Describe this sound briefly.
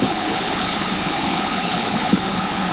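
GWR 6100-class 2-6-2 tank engine 6106 running into a station with its train, steam hissing steadily, with small regular knocks and a faint whine falling slowly in pitch.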